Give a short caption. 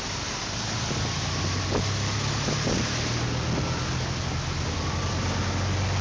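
Road vehicle engines running while driving through floodwater, over a steady hiss of water spray.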